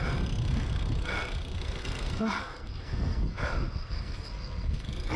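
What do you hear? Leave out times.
Wind buffeting the microphone of a moving road bike.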